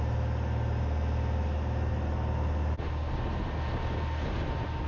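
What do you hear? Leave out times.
A fishing boat's engine running steadily at speed, a deep even drone under the rush of water along the hull and wake.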